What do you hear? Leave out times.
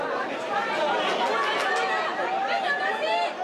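Several voices shouting and calling out over one another on a football pitch during play, without a single clear speaker.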